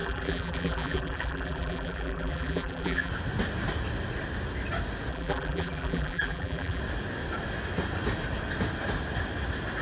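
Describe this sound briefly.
Container freight train's flat wagons rolling steadily past with a continuous rumble and a steady high wheel squeal.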